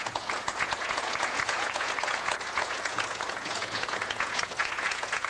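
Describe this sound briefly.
Audience applauding, many hands clapping in a dense, continuous patter.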